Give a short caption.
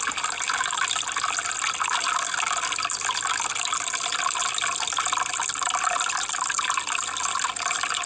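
Steady, unbroken rush of flowing, splashing water, bright and hissy with little deep rumble.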